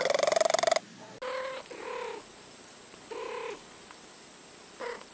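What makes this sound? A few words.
cat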